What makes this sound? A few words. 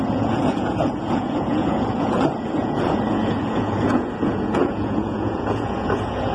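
train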